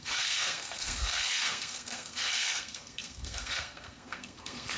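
Tennis string being pulled by hand through a racket's main strings, rubbing against them in three long rasping swishes about a second apart, then fainter scraping and small clicks.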